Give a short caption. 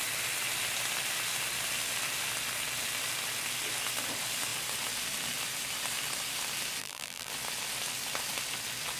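Food sizzling on a hot flat-top griddle.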